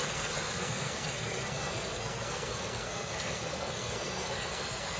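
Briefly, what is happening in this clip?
Industrial meat washing machine running: water churned by air bubbles and spray in the wash tank, with its pumps and conveyor making a steady mechanical noise.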